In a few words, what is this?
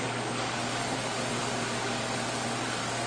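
fan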